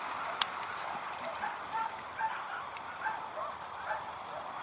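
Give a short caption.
Paramotor engine droning overhead, heard faint and steady from the ground.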